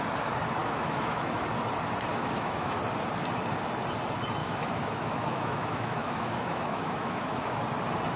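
Crickets trilling steadily at a high pitch, over a constant low rumbling background noise.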